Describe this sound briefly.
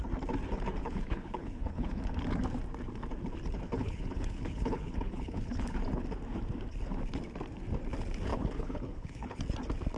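Wind buffeting a helmet-mounted camera's microphone as a mountain bike rides fast down a dirt forest trail, with tyres running over dirt and roots and the bike rattling and knocking over the bumps.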